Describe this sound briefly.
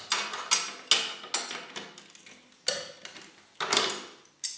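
Hand pliers turning a metal bolt in a wooden chair frame: irregular runs of metallic clicks and clinks as the jaws grip, turn and are re-set, with short pauses between.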